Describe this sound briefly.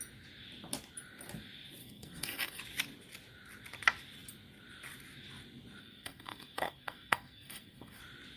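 Scissors snipping through a sheet of craft paper: an irregular run of short, crisp cuts with paper rustling between them.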